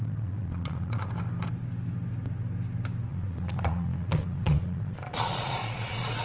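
Handheld steam cleaner: a few plastic clicks and knocks as the brush head is fitted to its hose, then, near the end, a sudden steady hiss of steam jetting from the nozzle. A steady low hum underlies all of it.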